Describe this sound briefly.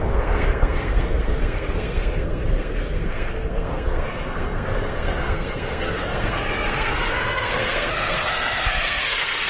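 Radio-controlled AJ Slick aerobatic model plane flying by.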